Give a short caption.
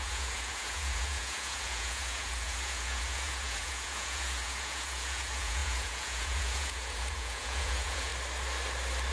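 Quadcopter's electric motors and propellers whirring steadily, heard through the onboard camera's microphone with heavy wind rumble.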